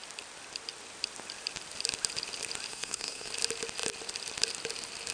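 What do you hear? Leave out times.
Rain falling, with many drops tapping sharply on the camera's case close to the microphone.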